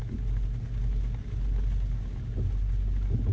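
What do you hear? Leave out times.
Cabin sound of a parked, idling Range Rover Sport with no one inside.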